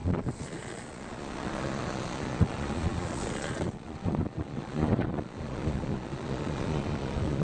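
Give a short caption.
Heavy wind buffeting the microphone of a camera moving at downhill skateboarding speed, over the rumble of skateboard wheels rolling on asphalt. Several brief, louder hisses come and go.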